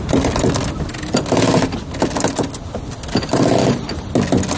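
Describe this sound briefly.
Sails of a 30 ft GRP sloop (Halmatic 30) flapping as the yacht goes about, with a sheet winch ratcheting as the sail is winched in on the new tack.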